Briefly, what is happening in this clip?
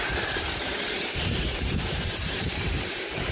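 Wind buffeting the microphone in irregular low rumbling gusts over a faint steady hiss.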